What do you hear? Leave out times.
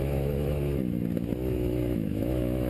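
Kawasaki motocross bike's engine heard from on board, revving hard and backing off again and again, its pitch rising and falling as the rider accelerates out of corners and shuts off into them.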